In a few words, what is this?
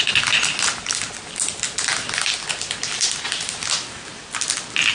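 cellophane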